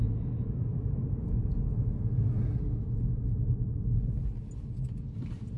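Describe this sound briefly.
A car driving on a country road, heard from inside the cabin: a steady low rumble of engine and tyre noise.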